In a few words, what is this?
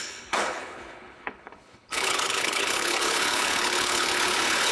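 hammer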